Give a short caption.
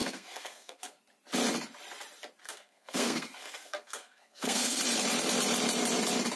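Stihl MS 170 two-stroke chainsaw cold-started on choke.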